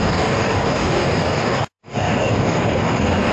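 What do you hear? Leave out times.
Steady engine and road noise of a truck driving, heard from inside its cab.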